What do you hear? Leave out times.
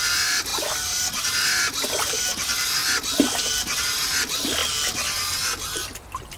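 Wave-tank paddle wave maker running with a steady mechanical whir, while small waves slosh and break up a model beach and splash against and over a small vertical wall.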